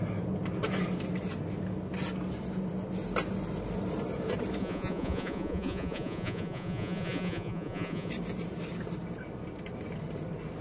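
Aluminium foil taco wrapper crinkling in the hands, with quiet chewing and scattered small crackles over a low steady hum.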